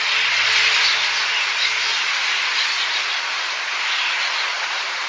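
Steady rushing whoosh of a huge starling murmuration, thousands of wingbeats with many small calls scattered through it, easing off slightly toward the end.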